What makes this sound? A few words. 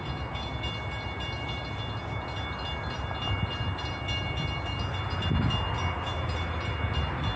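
train horn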